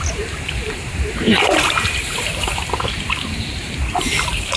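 Hands moving in shallow pond water among weeds, with small splashes and trickles throughout, a louder splash about one and a half seconds in and another smaller one near the end.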